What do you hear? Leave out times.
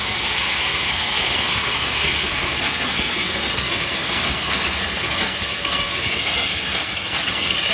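Sawmill's circular saw, belt-driven by a Case steam traction engine, cutting wood with a steady high whine that drops away briefly a few times between cuts, over the running of the machinery.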